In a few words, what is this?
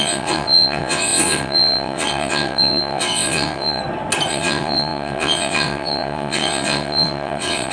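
test pump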